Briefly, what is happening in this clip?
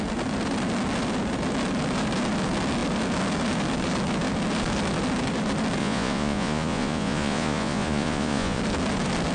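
A daytime fireworks barrage.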